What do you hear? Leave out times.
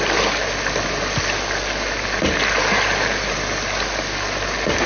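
Meat pieces deep-frying in hot oil in a pot, a steady sizzle, with sharp clicks now and then as a metal slotted spoon stirs them and knocks against the pot.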